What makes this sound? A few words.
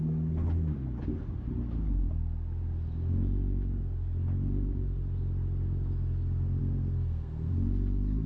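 car engine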